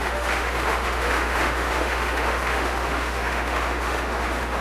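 Audience applauding: dense, steady clapping that begins at once and eases off near the end.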